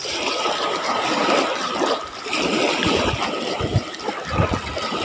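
Small waves lapping and washing up over a gravel beach at the water's edge, swelling and receding about three times.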